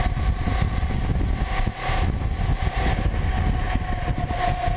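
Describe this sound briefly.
Kawasaki Ninja 400 parallel-twin engine running steadily as the motorcycle rides at speed, under heavy wind rumble and road noise on the microphone.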